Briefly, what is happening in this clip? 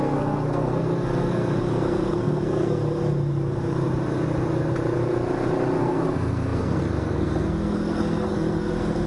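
Side-by-side UTV's twin-cylinder engine running hard on a dirt trail. Its pitch rises and falls repeatedly with the throttle, over a steady low rumble.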